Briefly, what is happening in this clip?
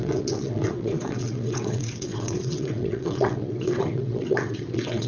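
A spatula churning thick soap paste in an enamel basin, sloshing and scraping with irregular knocks, while alcohol trickles in from a plastic bottle in a thin stream. This is the stage where alcohol is stirred into the cooked tallow soap base.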